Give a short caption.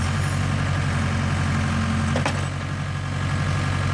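Case 580K backhoe's diesel engine running steadily while its backhoe boom, stick and bucket are worked.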